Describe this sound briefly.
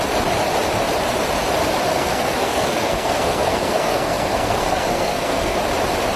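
Steady rushing noise of engines and airflow, heard from an aircraft in flight alongside EA-6B Prowler jets.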